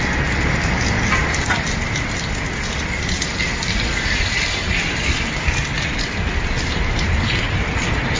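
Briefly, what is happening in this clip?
Rain falling on wet city pavement: a steady hiss with scattered small drip ticks.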